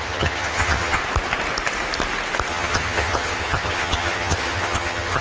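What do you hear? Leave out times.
Audience applauding steadily, a dense patter of clapping with single sharp claps standing out.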